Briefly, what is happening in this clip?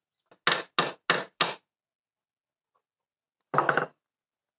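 Hammer rapidly tapping the nail pins of a knife handle to peen them into rivets, with a hammer head as the anvil.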